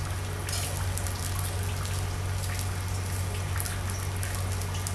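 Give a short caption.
Stir-fried noodles and vegetables sizzling in a hot pan as a slotted spatula tosses and scrapes through them, with many small crackles and ticks throughout. A steady low hum runs underneath.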